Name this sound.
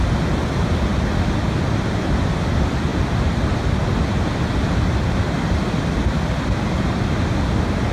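waterfall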